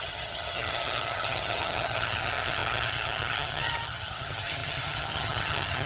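Indian Railways diesel locomotive passing at close range with passenger coaches, its engine running steadily with a low pulsing beat. A steady high whine sits above it, rising slightly in pitch.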